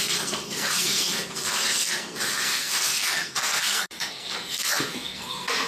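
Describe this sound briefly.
Hand trowel scraping and rubbing over a fresh cement floor in repeated short strokes, working red colour into the surface to polish it.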